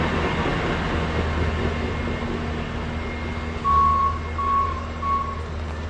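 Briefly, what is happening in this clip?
Engines of rail maintenance-of-way track machines running as they travel past, fading away.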